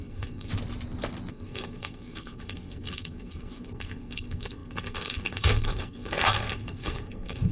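Foil trading-card pack wrapper crinkling as it is handled and torn open by hand, with many small crackles and the loudest sharp crackles near five and a half to six and a half seconds in.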